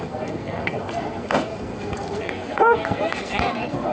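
A baseball bat hits a pitched ball with one sharp crack about one and a half seconds in, putting the ball up in the air. Spectators shout a second or so later over steady background chatter.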